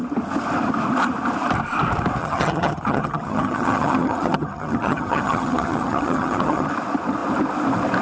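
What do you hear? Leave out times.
Whitewater rapids rushing loudly around a kayak, heard from a camera on its bow.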